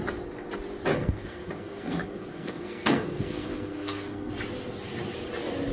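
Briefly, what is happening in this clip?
Footsteps through a glacier ice cave.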